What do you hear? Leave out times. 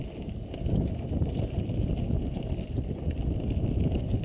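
Mountain bike descending a dirt trail.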